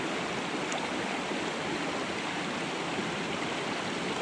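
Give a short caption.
Mountain creek running high and fast, a steady rush of water over rocks.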